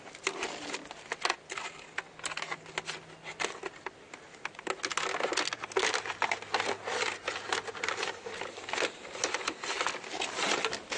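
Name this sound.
wire handling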